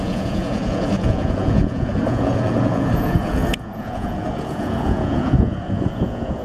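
Hi-rail service pickup truck passing close by on railroad track: its engine running and its wheels rumbling along the rails, growing louder as it comes alongside. A sharp click sounds a little under four seconds in.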